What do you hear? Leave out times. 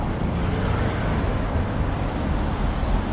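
Road traffic.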